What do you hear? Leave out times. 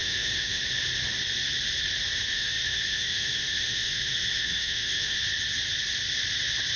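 A steady chorus of insects, a continuous high-pitched drone that does not let up.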